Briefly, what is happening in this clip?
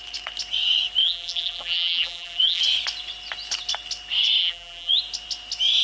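Eurasian eagle-owl chick begging at the nest.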